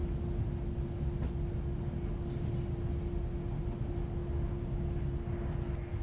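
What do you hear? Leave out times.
Steady low rumble of a moving vehicle heard from inside.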